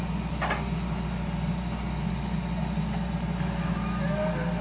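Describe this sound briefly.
Hitachi EX120 long-arm excavator's diesel engine running steadily while the arm and bucket work.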